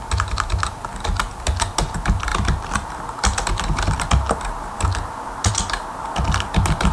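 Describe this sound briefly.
Typing on a computer keyboard: irregular runs of keystroke clicks.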